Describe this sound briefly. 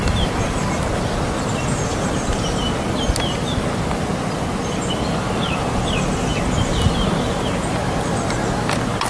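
Steady outdoor background rush with small birds chirping faintly now and then. Two sharp clicks.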